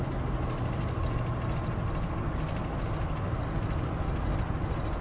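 Vehicle engine running, heard from inside the cab: a steady low hum and rumble with a rapid, faint high ticking over it.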